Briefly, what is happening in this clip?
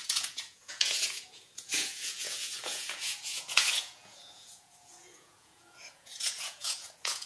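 Paper seed packet rustling and crinkling in the hands as it is cut open with scissors.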